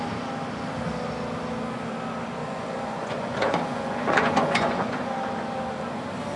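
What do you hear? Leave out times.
Volvo 210 tracked excavator running steadily as its boom and bucket move.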